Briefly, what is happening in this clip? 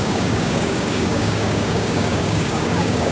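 Steady rush of wind and sea with the drone of a high-speed catamaran's engines, heard on board in open water.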